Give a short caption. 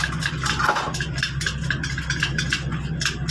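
An engine idling steadily.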